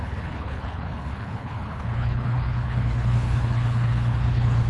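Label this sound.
vehicle engine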